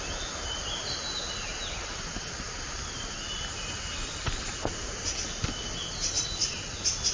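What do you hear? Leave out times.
A tropical forest insect chorus: shrill, steady, pulsing chirring at two high pitches over a low, steady rush.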